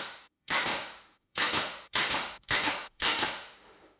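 Pneumatic brad nailer firing six or so times, roughly every half second, driving nails through a wood block into a desk frame. Each shot is a sharp crack that trails off quickly.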